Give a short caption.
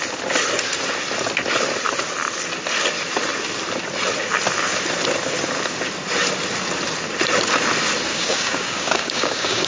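A person crawling on their belly across stone paving, clothing and body scraping and rustling on the stones in a steady scratchy shuffle dotted with small clicks.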